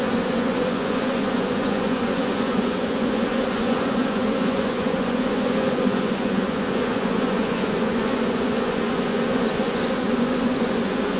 퇴골계곡 꿀벌집 속에 4월18일 into the beehive
...the bees become somewhat disturbed and defensive as the apiarist opens up the hive and removes the combs for inspection...